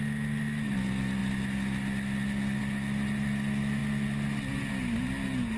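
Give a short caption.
Onboard sound of a twin-cylinder race motorcycle engine under hard acceleration, its pitch stepping with each gear change.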